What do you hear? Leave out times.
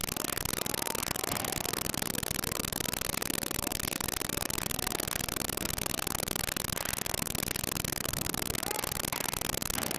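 Loud, steady rushing noise with no distinct events in it: a poor-quality, noise-swamped recording.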